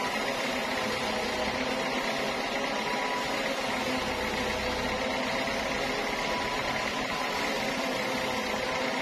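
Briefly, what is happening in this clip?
Large band sawmill cutting lengthwise through a wide log: a steady high whine from the running saw, with lower tones that waver slowly in pitch as the blade works through the wood.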